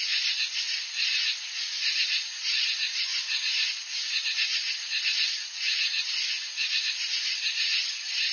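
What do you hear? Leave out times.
Chorus of katydids calling.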